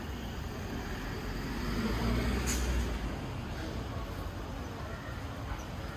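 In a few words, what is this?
traffic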